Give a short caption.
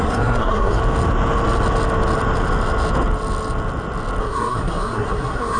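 Electric motor and propeller of a Micro Interceptor RC plane whining at a steady pitch, heard from its onboard camera, with heavy wind rumble on the microphone.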